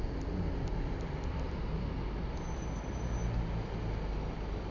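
Two city buses pulling away along the street, their engines running with a steady low rumble over road and traffic noise.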